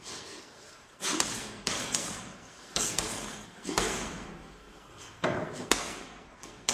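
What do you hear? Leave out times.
Punches landing on a heavy punching bag.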